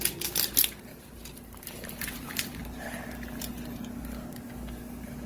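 About a second of crackling and splashing as the shrimp and their water are tipped from a plastic shipping bag into a plastic bucket, then quiet with a faint steady hum.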